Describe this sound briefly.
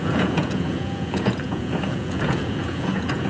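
Kobelco SK200 hydraulic excavator working: a steady diesel engine drone with a few held higher tones.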